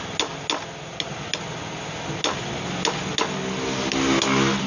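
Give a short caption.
Hammer tapping a flat-blade screwdriver used as a punch on a diesel injector part resting on a steel block.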